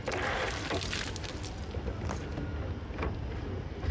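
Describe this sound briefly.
Water from a garden hose running into a plastic water tank as it fills, a steady trickling flow.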